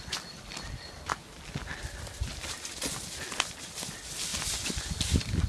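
Footsteps on a dirt path strewn with dry leaves, with scattered light crackles and some heavier, soft thumps near the end.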